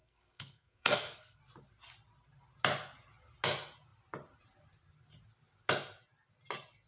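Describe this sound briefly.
Meat cleaver chopping a raw whole chicken into pieces on a wooden chopping board.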